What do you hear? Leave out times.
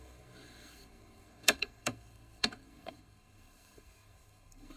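A Torx screwdriver undoing small T25 screws from a motorcycle's plastic fairing panels: a dozen or so sharp clicks and taps at irregular intervals as tool, screws and plastic knock together.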